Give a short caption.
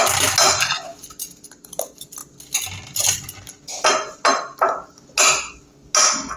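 Mouth sounds of someone eating fish by hand: chewing and lip-smacking, with occasional clinks on a glass plate.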